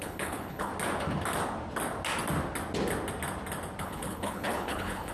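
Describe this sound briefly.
Table tennis rally: a ball clicking back and forth off the bats and the table in a quick, even pattern of sharp pocks, one bat faced with Tibhar Hybrid MK rubber.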